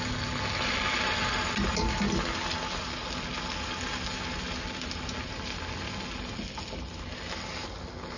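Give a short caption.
Beaten egg sizzling in a hot oiled rectangular tamagoyaki pan, with chopsticks knocking and scraping against the pan as the omelette is rolled.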